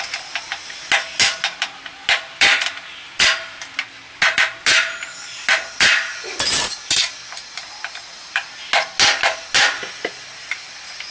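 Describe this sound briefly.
Metal tools tapping and clinking on a disassembled two-stroke engine's cast aluminium crankcase.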